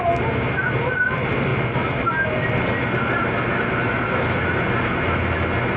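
Heavily amplified, noisy recording: a loud, steady hiss with a low hum under it, and faint, indistinct wavering voice-like sounds drifting through.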